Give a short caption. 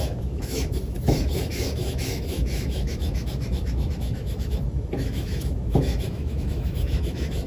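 Felt-tip washable marker rubbing back and forth on watercolour paper in quick colouring strokes, with a few brief pauses.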